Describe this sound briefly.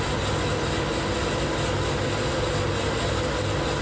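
Probatone P12 Series 2 12 kg drum coffee roaster running through a batch, giving an even mechanical hum with several steady tones and no changes.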